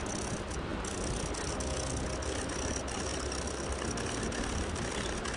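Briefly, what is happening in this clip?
Anchoring wire being twisted tight by hand at the base of a potted bonsai, with small scraping and rattling clicks of wire and gravel over a steady background rush.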